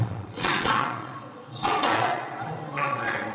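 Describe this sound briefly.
Squash rally.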